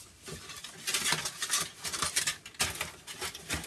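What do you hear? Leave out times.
Paper and card rustling and crinkling as a homemade paper hat is pressed and adjusted on a head.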